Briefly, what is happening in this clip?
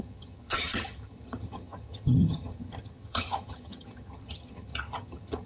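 Close-up mouth sounds of eating slimy okra and egusi soup by hand: wet smacks and clicks of chewing at an irregular pace.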